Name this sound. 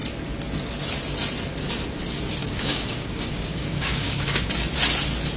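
plastic wrap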